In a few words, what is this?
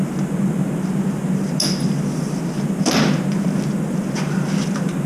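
hose fitting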